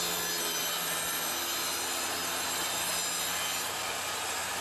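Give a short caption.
Overhead wet tile saw running steadily while its blade is pushed through an arabesque tile.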